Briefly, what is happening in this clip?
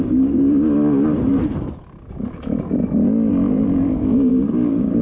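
Enduro motorcycle engine running under constantly changing throttle.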